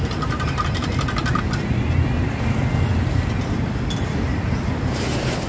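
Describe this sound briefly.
Steady rumble of road traffic from a busy city street.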